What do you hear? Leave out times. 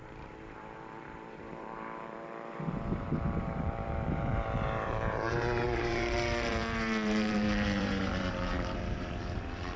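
Engine and propeller of a 116-inch Skywing NG RC aerobatic plane running in flight.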